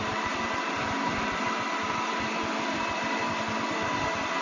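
Steady whooshing noise, fan-like, with a faint steady whine in it.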